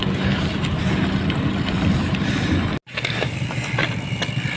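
Mountain bike rolling over a concrete pier, its freewheel hub ticking as it coasts, under a steady low rumble of wind on the microphone. The sound cuts out completely for an instant about three seconds in, then the same rolling and ticking carry on.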